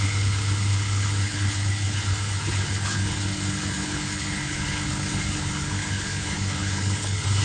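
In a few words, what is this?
elevator pump motor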